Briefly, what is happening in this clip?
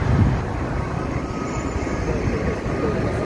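Articulated electric trolleybus passing close by in city traffic: a steady rush of tyres and road noise.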